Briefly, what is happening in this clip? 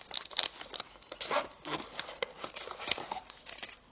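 Thin clear plastic film crinkling as it is peeled off the back of a phone, with quick irregular crackles and small handling taps.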